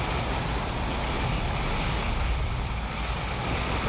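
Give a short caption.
Car driving on a country road, heard from a camera on its bonnet: a steady mix of engine, tyre and wind noise.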